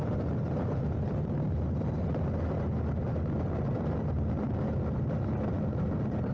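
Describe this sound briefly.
Vehicle engine running steadily at high volume while driving.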